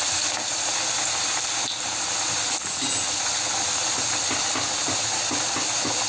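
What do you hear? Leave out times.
Thattai, flat rice-flour crackers, deep-frying in hot oil: a steady sizzle full of small crackles, with a few light clicks. The oil is still bubbling hard, a sign the crackers are not yet done.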